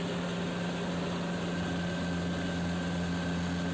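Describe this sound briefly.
Tractor diesel engine running at a steady speed while driving, heard loud from the driver's seat.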